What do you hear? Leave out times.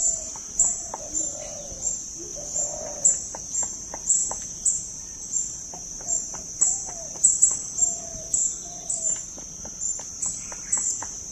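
Birds chirping at short, regular intervals.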